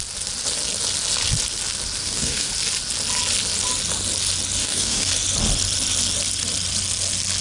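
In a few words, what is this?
garden hose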